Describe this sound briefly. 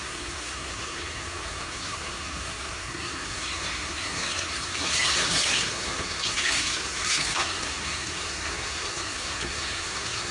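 Chicken cooking in a covered pan on a gas burner: a steady bubbling, sizzling hiss.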